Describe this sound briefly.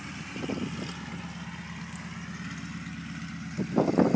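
Nanchang CJ-6A's nine-cylinder radial engine running steadily at a low, even speed.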